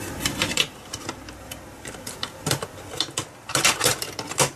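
Plastic hinge cover strip of a Fujitsu LIFEBOOK laptop clicking as it is pressed down and snapped into place above the keyboard: a scattering of sharp clicks, the most of them near the end.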